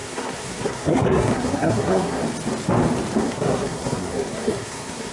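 Thunderstorm: steady rain with rolling thunder, two loud rumbling peals about half a second in and about two and a half seconds in, each dying away.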